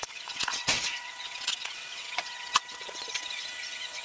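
Clicks and clanks of a small RC helicopter's plastic and metal frame parts being handled and set down on a workbench, with several separate sharp knocks, the loudest about a second in and another a little before three seconds.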